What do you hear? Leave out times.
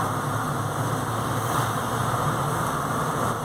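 Steady engine hum and road noise of a car driving along at an even pace.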